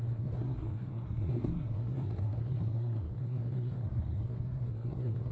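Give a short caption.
Steady, loud low rumble with no distinct events and no bird calls.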